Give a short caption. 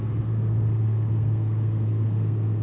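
Inside the cabin, the 3.6-litre Pentastar V6 of a 2015 Chrysler 200S with a muffler delete runs at highway speed, a steady exhaust hum over road noise.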